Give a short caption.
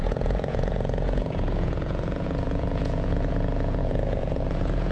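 An engine running steadily at one speed.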